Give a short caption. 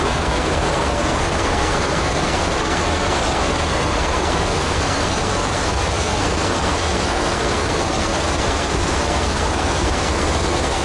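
Steady, even rushing noise with no distinct events, heaviest in the lowest range.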